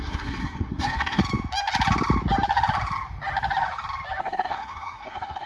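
Sandhill cranes calling: loud rolling, rattling calls repeated one after another, tapering off near the end.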